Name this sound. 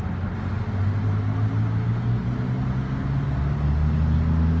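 vehicle engine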